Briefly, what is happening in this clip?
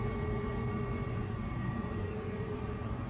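Cryotherapy cabin (cryosauna) running its pre-cooling cycle toward −120 °C: a steady machine hum with a few held whining tones over a rushing noise.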